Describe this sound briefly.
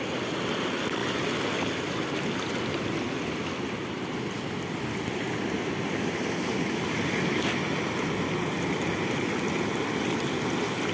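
Surf breaking and washing over a rocky reef shore.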